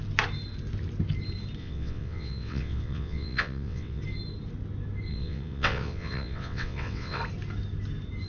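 Metal spoon stirring a sauce in a frying pan, with a few sharp clinks of the spoon against the pan, over a steady low hum. Faint short high chirps repeat evenly in the background.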